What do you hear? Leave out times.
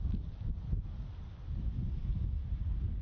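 Wind buffeting the microphone: a loud, gusting low rumble.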